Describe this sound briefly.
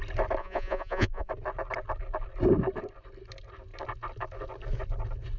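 Water sloshing and crackling around an action camera held underwater, with a steady low rumble, dense small clicks and a few heavier knocks as the camera housing moves.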